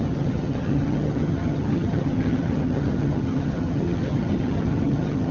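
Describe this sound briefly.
Assault Runner curved non-motorised treadmill being run on.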